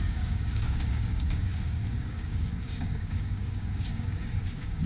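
A low, uneven rumble with several light clicks and knocks as a Jeep's driver door is handled and someone climbs in.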